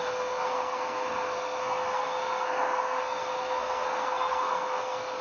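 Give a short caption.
Aldmfront cordless handheld ULV sprayer's electric fan motor running at full speed with a steady whine and rushing air from the nozzle.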